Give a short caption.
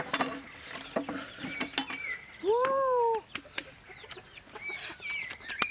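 Chickens clucking and calling.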